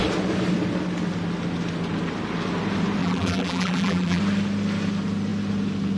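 Lamborghini V12 engines running steadily as a Diablo SV and then a Murciélago drive past on a wet road, tyres hissing through standing water.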